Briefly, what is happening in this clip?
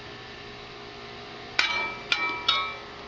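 Irregular sharp metallic clinks and knocks, each ringing briefly, in two runs.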